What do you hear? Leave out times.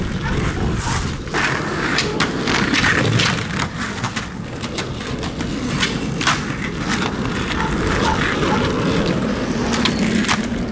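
Skateboard wheels rolling over rough asphalt, a steady gritty rumble, broken several times by sharp clacks of the board striking the pavement as tricks are popped and landed.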